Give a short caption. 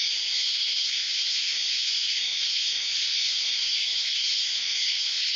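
Chorus of insects in summer.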